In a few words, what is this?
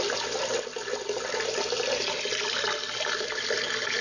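toilet tank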